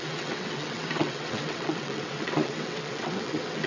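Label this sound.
windshield wipers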